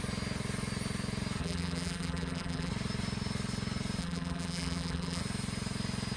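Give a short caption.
Mini floating-fish-feed pellet extruder running steadily under load: a constant motor drone with a thin high whine that wavers slightly.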